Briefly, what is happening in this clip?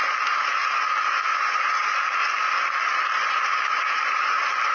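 Audience applauding: a steady clatter of many hands clapping that neither swells nor fades.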